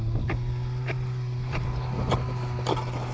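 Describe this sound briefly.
Ice chunks knocked and scraped with a shovel in a freshly sawn hole in lake ice.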